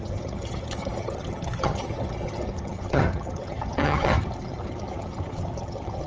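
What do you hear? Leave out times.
Thick red lentil stew simmering and bubbling in a pot. A few sharp knocks stand out.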